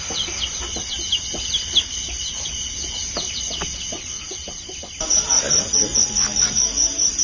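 Chicks peeping faintly in short falling notes at night. About five seconds in the sound cuts abruptly to a night insect chorus, crickets chirping in a steady pulsing trill.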